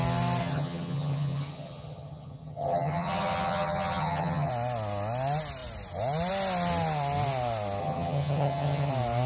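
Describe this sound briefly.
Chainsaw cutting into a dead tree.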